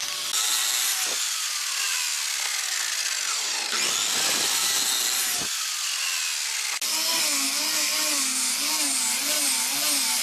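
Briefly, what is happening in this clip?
Electric sliding miter saw making several cuts through wooden blocks, its motor winding up and spinning down between cuts.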